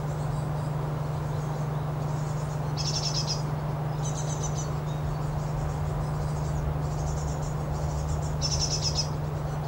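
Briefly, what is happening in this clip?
Small songbirds calling: scattered short, high, buzzy chirps.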